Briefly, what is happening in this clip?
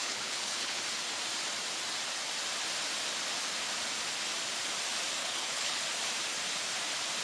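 A 60-foot waterfall pouring down into a rock grotto.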